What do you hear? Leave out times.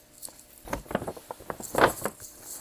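Fabric rustling and crinkling as a beige trench coat is lifted out of a cardboard gift box and handled.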